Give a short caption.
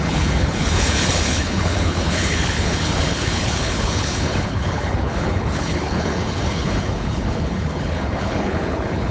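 Double-stack intermodal freight cars rolling past on a curve: a steady low rumble of wheels on rail.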